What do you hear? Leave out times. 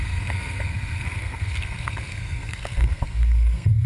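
Jet ski engine running under way, a steady hum that rises in pitch a few times as the throttle changes, under constant wind and water-spray noise.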